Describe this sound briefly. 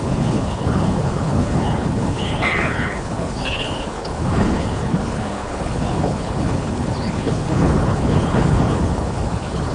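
A flock of sheep bleating a few times over a steady low rumbling noise.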